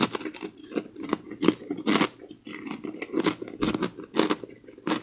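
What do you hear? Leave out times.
Chewing a mouthful of puffy fried pork rinds: a long run of sharp crackles and crunches.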